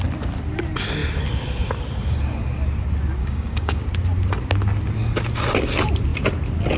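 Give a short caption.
Indistinct voices of people talking in the background over a low outdoor rumble.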